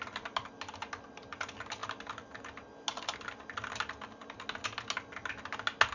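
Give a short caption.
Typing on a computer keyboard.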